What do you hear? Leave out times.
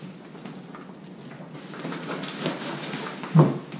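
Rustling and light clicks as the fabric canopy of a pet stroller is pulled forward over its frame.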